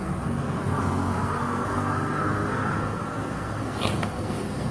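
Steady low background hum with several held low tones, and a brief faint click about three and a half seconds in.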